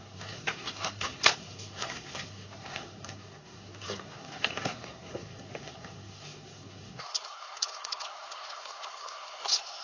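Small clicks, knocks and rustles of makeup items, cases and pouches being picked up and put away, over a steady low hum. Near the end the hum drops out and a few faint steady high tones sound.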